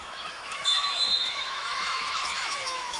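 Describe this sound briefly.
A basketball being dribbled on a hardwood gym floor during a children's game, with faint voices and shouts echoing through a large hall.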